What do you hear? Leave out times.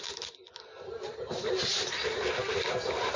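Hands handling a plastic action figure and its packaging: scattered light clicks and crinkles.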